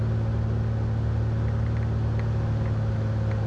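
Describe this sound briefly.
Cessna 172 Hawk XP's engine and propeller droning steadily, heard inside the cabin on final approach.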